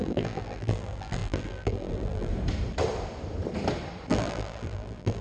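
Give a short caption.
Skateboard wheels rolling with a continuous low rumble, broken by about ten sharp clacks and thuds of boards hitting and landing on the ramp surface.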